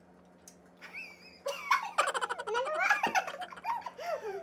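Women laughing and squealing in high-pitched, rapid bursts that break out about half a second in.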